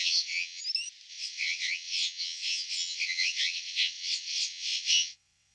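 Small songbird chirping in a rapid run of high, quick notes, which stops about five seconds in; a brief burst of chirps follows near the end.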